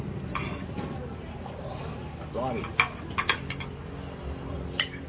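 Metal forks and spoons clinking and scraping on ceramic plates while people eat, with about half a dozen sharp clinks spread through it.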